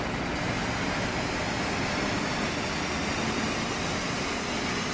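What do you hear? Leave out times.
ABT-tuned Audi SQ7's V8 at full throttle on a chassis dynamometer during a top-speed run. A steady, dense rush of engine, tyre and roller noise, with a whine that climbs slowly in pitch as the speed rises.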